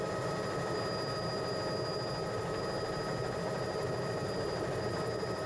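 Helicopter engine and rotor noise heard from inside the cabin in steady, level flight: a constant drone with a few thin steady whines above it.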